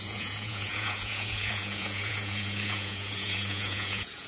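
Water from a garden hose pouring onto loose potting mix in a fabric grow bag, a steady splashing hiss, with a steady low hum underneath. Both drop away somewhat about four seconds in.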